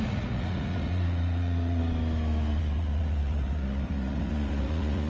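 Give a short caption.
Triumph Speed Triple 1050 RS's three-cylinder engine under way, the revs rising and dropping with gear changes and throttle.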